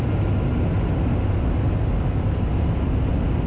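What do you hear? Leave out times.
Automatic car wash bay machinery heard from inside the car.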